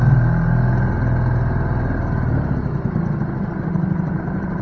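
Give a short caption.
Boat outboard motor running steadily at low speed, a low engine drone with an even pulse.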